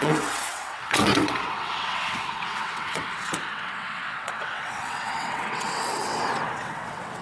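A fire truck's metal body compartment door shutting with one loud clunk about one and a half seconds in, followed by a few light clicks as a small hinged metal access hatch in the side panel is opened.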